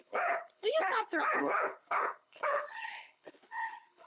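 Dogs barking in a quick run of short, loud barks, followed near the end by a thin, high whine.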